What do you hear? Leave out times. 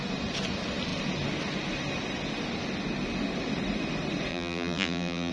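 Steady street background noise of passing traffic, an even hum.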